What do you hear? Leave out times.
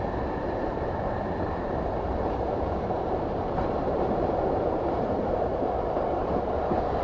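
Diesel train running along the track at speed.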